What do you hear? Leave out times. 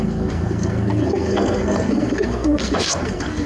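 Domestic pigeons cooing over and over in the loft.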